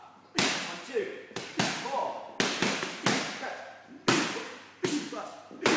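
Boxing gloves punching focus mitts: about nine sharp smacks in quick combinations, some in fast pairs, each followed by a short echo.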